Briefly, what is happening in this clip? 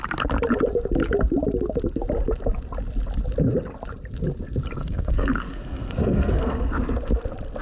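Muffled underwater sound picked up by a submerged camera: water moving and gurgling against it, with irregular low thumps and swells.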